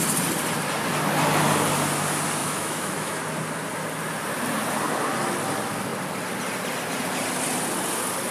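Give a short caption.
A line of vehicles (pickups, cars and a truck) driving past one after another: engine hum and tyre noise swelling and fading as each one goes by.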